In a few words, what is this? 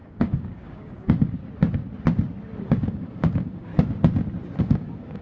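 fireworks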